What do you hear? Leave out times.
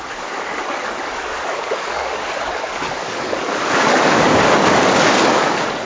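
Ocean surf washing onto a beach.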